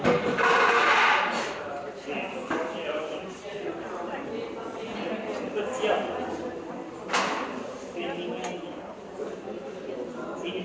Moscow, Shabolovka - TV studio life
First Russian TV Centre, studio 262
31 August 2010